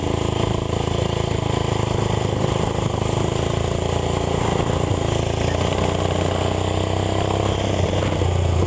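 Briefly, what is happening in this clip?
Riding lawn tractor's small gasoline engine running hard under way, its pitch repeatedly rising and falling as it speeds up and eases off around the track.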